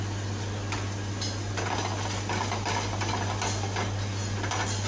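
Chopped garlic frying gently in olive oil in a small saucepan, giving scattered sizzling crackles and pops as it starts to turn golden, over a steady low hum.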